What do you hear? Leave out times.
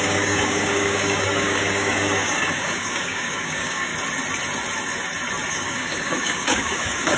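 Indesit IWC71352 front-loading washing machine running with a load of towels: a steady rush of water.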